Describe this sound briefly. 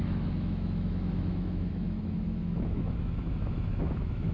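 CFMOTO CForce 450L ATV's single-cylinder engine running at road speed, its pitch shifting up and down with the throttle, with wind rushing over the microphone.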